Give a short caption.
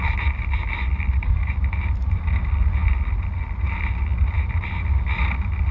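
Airflow rushing over a GoPro camera mounted on top of a radio-controlled sailplane in flight: a steady low wind rumble that swells louder a couple of times.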